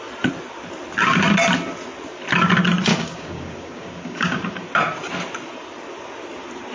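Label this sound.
potato masher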